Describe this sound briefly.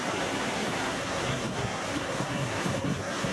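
Large waterfall rushing steadily, a continuous dense noise of white water, with wind buffeting the microphone.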